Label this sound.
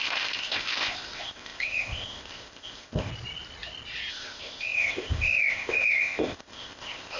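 rustling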